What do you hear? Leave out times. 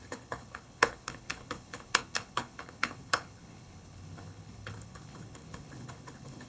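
Small brush dabbing colour onto a metal embellishment.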